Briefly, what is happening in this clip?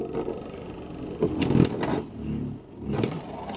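Two Beyblade Burst spinning tops whirring in a clear plastic bowl stadium.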